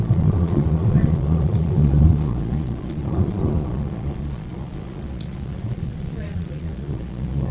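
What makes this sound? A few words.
thunderstorm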